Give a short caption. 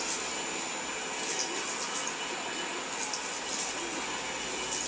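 Model Elliot Bay triple-expansion steam engine running: a steady hissing mechanical noise.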